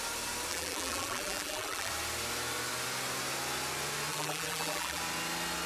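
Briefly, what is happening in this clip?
BMW E39 528i straight-six engine revving up from idle.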